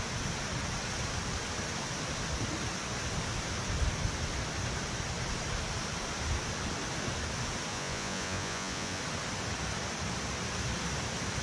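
Steady rush of water pouring out of a dam's spillway gates into the river below: an even hiss with an uneven low rumble beneath it.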